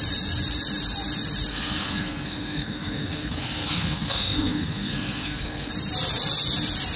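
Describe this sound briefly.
Handheld fiber laser welding head firing on a small steel piece.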